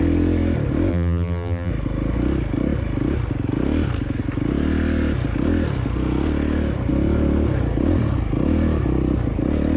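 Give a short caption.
Dirt bike engine running under way, its pitch rising and falling over and over as the throttle opens and closes.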